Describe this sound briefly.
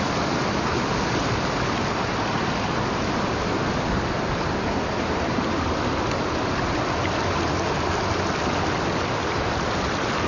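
Rocky mountain stream rushing over boulders and small cascades, a steady unbroken rush of water.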